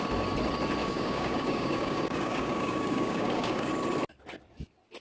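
Drill press running steadily, its bit cutting into a small metal plate clamped in a machine vise. The sound cuts out suddenly about four seconds in and comes back just before the end.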